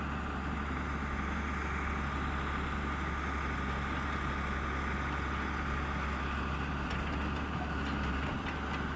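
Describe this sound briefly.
Hyundai 140W-7A wheeled excavator's diesel engine running steadily under a digging load, with a steady higher tone over it. A few short sharp knocks are scattered through.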